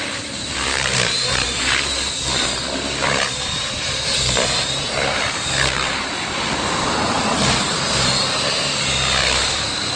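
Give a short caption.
Electric RC helicopter flying 3D aerobatics: a high motor whine over the whoosh of the rotor blades, swelling and fading as the helicopter moves and the blades load up through the manoeuvres.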